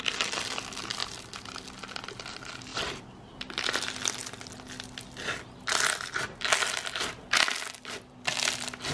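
Slime being squeezed and pressed by hand in a plastic tub, crackling and popping as trapped air bubbles burst. After a short lull about three seconds in, it comes as a run of separate presses roughly a second apart.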